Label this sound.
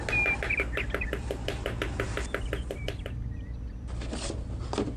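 mallet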